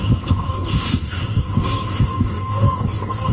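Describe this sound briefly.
Dark film-soundtrack drone: a low rumble under a steady high tone, with quick, uneven low thumps pulsing through it.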